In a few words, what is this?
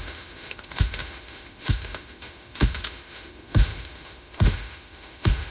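axe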